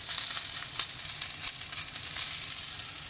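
Sausages sizzling in hot oil in a frying pan: a steady hiss with scattered crackles and pops.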